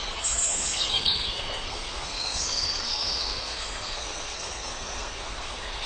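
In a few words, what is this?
bird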